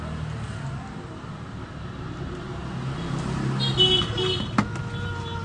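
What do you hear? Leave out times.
Steady low rumble of road traffic.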